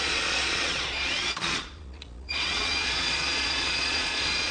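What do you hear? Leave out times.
Power drill driving the latch faceplate screws into the edge of a door, run steadily in bursts.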